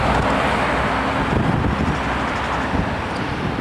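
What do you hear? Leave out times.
Road traffic noise as a lorry comes along the road, with wind on the microphone.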